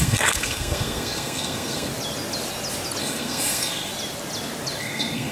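A brief rustling thump under half a second in, then faint outdoor ambience with small birds chirping over and over.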